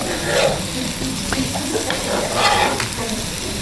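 Pomegranate being broken apart by hand, its seeds crackling loose from the rind and membrane and pattering onto a platter, with a few soft rustles and small clicks.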